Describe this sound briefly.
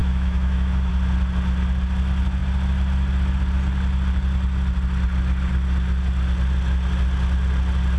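Small personal hovercraft's engine and fan running steadily under way, a constant low drone with no change in pitch.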